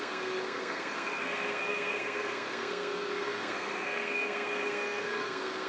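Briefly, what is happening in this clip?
Workhorse upright vacuum cleaner running steadily as it is worked over low-pile commercial loop carpet. It gives an even whoosh with a steady motor whine that wavers slightly in pitch now and then.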